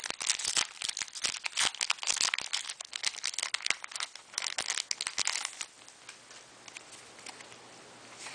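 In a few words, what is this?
foil wrapper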